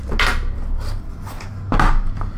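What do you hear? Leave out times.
Hands opening a cardboard trading-card box.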